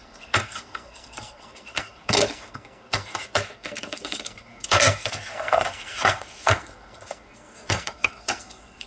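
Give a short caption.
Plastic snap clips of a Dell Inspiron 15 3580's bottom cover unclipping from the palmrest as the case is pried apart: a series of sharp, irregularly spaced clicks and cracks, some in quick clusters.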